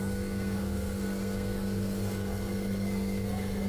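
Steady electrical mains hum, an even low tone with fainter overtones that does not change. No knife strokes stand out above it.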